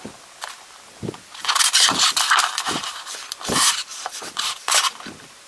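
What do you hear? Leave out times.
Hands scraping, clicking and rustling small plastic parts, wires and cylindrical battery cells against a 3D-printed plastic hull, in short irregular spells.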